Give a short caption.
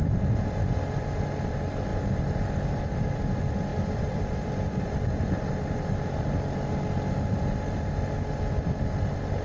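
Honda Monkey's single-cylinder engine running steadily at cruising speed, with a low rumble of road noise under it.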